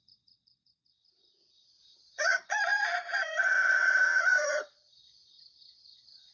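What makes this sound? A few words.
rooster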